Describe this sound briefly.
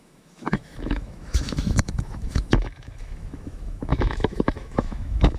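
Handling noise from a camera carried by a person walking through a house.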